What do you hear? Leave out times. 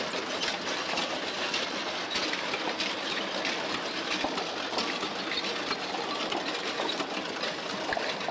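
Automatic bottle-labeling machine running steadily, its conveyor carrying glass jars, with many small clicks and clinks of glass throughout.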